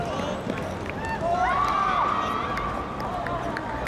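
Players' and onlookers' voices calling out after a penalty goes in, with one long raised shout starting about one and a half seconds in.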